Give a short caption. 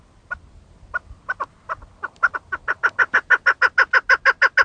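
Chukar partridge calling.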